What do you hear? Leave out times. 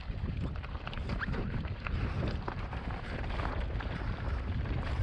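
Mountain bike rolling down a dry, loose dirt-and-stone trail: low wind buffeting on the microphone over the crunch and rattle of the tyres on gravel, growing louder as the bike picks up speed.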